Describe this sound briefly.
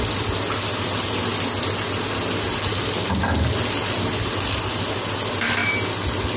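Oil sizzling steadily in a wok of fried onion, tomato and masala over a gas flame, with three short, light knocks.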